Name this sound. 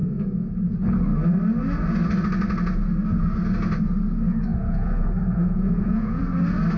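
car engine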